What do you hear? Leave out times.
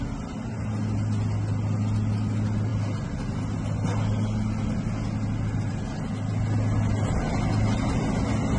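Armored tracked bulldozer's diesel engine running under load, a low drone that swells and eases as it works.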